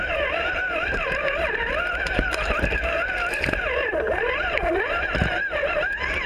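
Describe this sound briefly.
RC rock crawler's electric motor and gearbox whining, the pitch wavering up and down with the throttle as it crawls over rocks, with knocks of the chassis and tyres against stone.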